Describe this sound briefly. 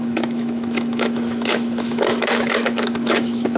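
Scattered clicks and knocks of hard plastic parts and tools as a car jump starter's housing is worked apart, bunched in several short flurries, over a steady low hum.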